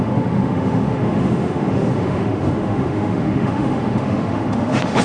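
Shopping cart rolling across a store floor: the steady noise of its wheels, with a couple of sharp clicks a little after four and a half seconds in.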